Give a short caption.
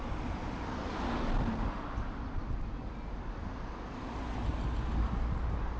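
Road traffic on a city street: cars passing one after another, each swelling and fading away.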